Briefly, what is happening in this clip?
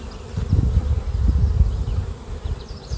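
Honey bees buzzing around an opened hive, a steady hum from the colony.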